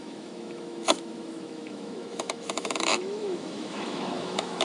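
Screws being driven into the roof eave to fix an antenna mount: a short burst of rapid clicking at the start and another about two and a half seconds in, with a single sharp click about a second in.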